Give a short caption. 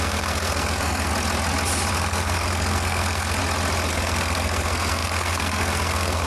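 Douglas TBL280 towbarless pushback tractor's engine idling steadily, with a deep, even drone.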